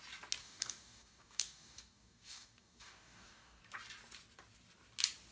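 Pages of a paper booklet being flipped through by hand: a run of short papery flicks and snaps, about seven in all, the loudest two near the end.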